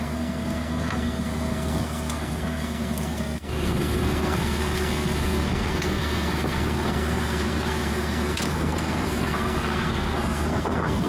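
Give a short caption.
Diesel mini excavator running steadily with a held whine over the engine hum as the bucket digs into soil, with a few sharp knocks of the bucket and arm.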